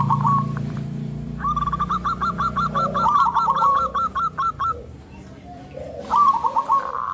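Zebra dove cooing in rapid staccato notes: a short burst at the start, a long run of quick notes lasting about three seconds, and another short burst about six seconds in.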